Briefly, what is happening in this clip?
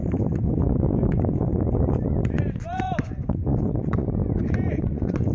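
Basketball bouncing on an asphalt court as it is dribbled, heard as irregular knocks over a steady wind rumble on the microphone, with a few short voice calls from players.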